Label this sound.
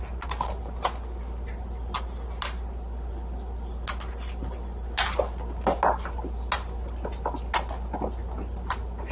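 kittens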